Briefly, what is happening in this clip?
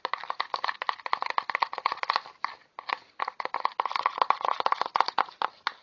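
Glue-and-shaving-foam slime being stirred with a utensil in a plastic bowl.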